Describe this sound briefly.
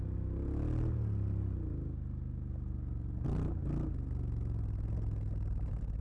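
Honda X-ADV 750's parallel-twin engine on the move over a gravel track, its pitch rising and falling several times as the throttle is opened and eased. Tyres crunch on loose gravel underneath.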